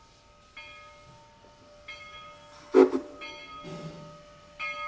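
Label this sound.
steam locomotive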